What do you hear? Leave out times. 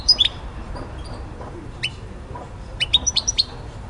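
European goldfinch singing in short phrases.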